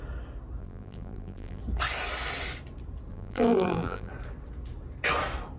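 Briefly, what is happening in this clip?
A man breathing hard through heavy barbell curls: a run of sharp gasps and puffed exhales.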